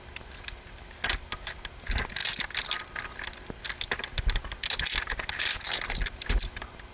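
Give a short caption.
Aluminium foil crinkling and rustling under raw chicken drumsticks as they are flipped and patted by hand, in short irregular bursts.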